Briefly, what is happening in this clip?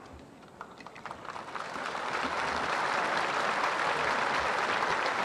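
Crowd applause.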